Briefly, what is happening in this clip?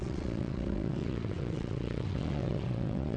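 Dirt bike engine heard from on board, running hard through the whole stretch with the revs rising and falling.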